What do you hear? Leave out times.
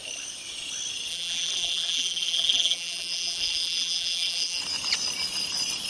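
Night insects chirping steadily in a repeating pattern.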